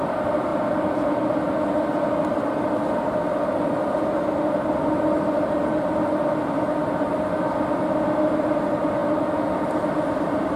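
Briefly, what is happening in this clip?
EF64 electric locomotive's cooling blowers humming steadily with several held tones.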